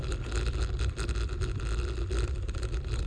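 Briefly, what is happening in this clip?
Wind rumbling on the microphone of a moving bicycle, with the rattle and crunch of the bike rolling over a rough dirt path.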